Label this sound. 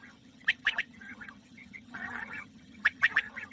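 quail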